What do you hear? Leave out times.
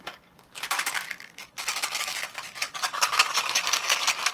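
Pig-like noises made with a human voice: many short, pitched calls one after another.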